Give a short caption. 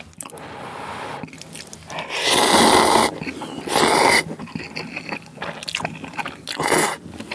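A person eating close to the microphone, with steady wet chewing and lip smacking.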